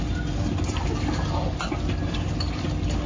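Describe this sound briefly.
A spoon stirring raw goat lung pieces into oily masala in a pressure cooker: wet, squelchy mixing with a few sharp clicks of the spoon against the pot, over a low steady hum.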